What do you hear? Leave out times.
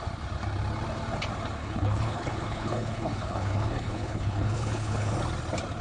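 JCB 3DX backhoe loader's diesel engine running steadily while the backhoe arm works its bucket in loose stones, the engine note swelling and easing with the load.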